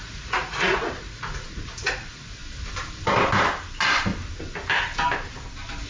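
Irregular clinks and knocks of a utensil against a pan while chopped vegetables cook in butter, the loudest few clustered around the middle.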